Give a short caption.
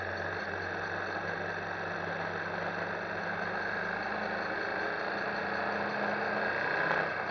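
KTM 1190 Adventure's V-twin engine running at steady road speed, under a spread of wind and road noise. The engine note shifts a few times.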